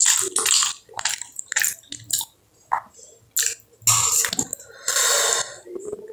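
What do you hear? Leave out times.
Close-up eating sounds of soupy masala Maggi instant noodles: wet chewing and slurping of noodle strands off a fork.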